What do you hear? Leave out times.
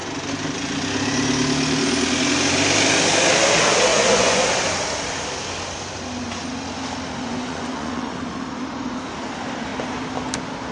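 Single-deck bus engine running at a steady low hum.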